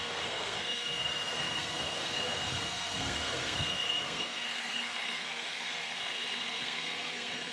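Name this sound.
blower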